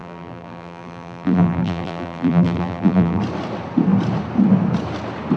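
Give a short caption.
A man and a woman talking indistinctly over low street noise.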